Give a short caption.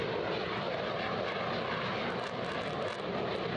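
Jet aircraft engines of a formation flying display, heard as a steady wash of engine noise.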